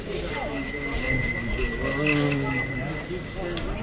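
People's voices talking, with a steady high ringing tone that starts about half a second in and stops near the end.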